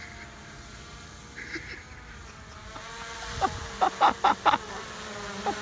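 Quadcopter drone's propellers humming steadily, the pitch wavering slightly as it flies carrying a hooked fish on a line. A cluster of short, louder sounds comes about three and a half seconds in and again near the end.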